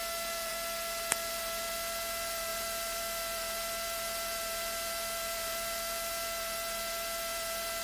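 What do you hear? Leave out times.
Steady electrical hum.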